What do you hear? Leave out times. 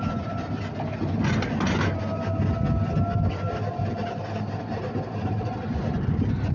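A moving vehicle heard from on board.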